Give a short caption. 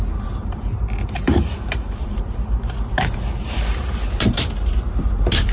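A handful of sharp clicks and knocks as the plastic centre cap of a boat's steering wheel is worked loose by hand and pulled off its chrome hub, over a steady low rumble.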